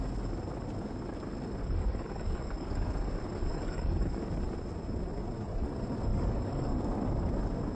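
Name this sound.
rumble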